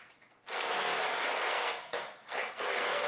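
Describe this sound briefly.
Cordless drill with a hex bit driving a bolt into a metal bed-frame joint.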